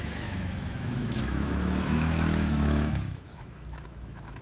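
Motor vehicle engine running nearby, growing louder for about three seconds, then stopping abruptly and leaving a quieter background.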